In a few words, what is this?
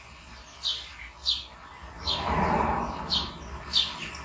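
bird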